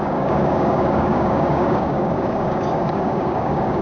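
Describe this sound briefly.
Steady cabin noise of a Boeing 777-300ER in flight: an even rushing hum with no distinct events.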